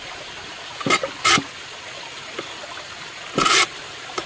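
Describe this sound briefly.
Scattered knocks and taps of hard objects.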